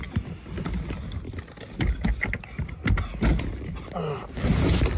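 Irregular knocks, taps and scuffs of a phone microphone being handled against cloth, with a brief falling squeak about four seconds in and denser, louder scuffing near the end.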